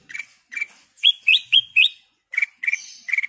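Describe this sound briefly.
Ruby-throated bulbul (kutilang emas) singing: short, bright chirping notes in quick runs of rising phrases, repeated over and over.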